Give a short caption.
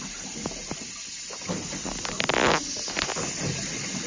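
Scattered small knocks over a steady background hiss on a small fishing boat.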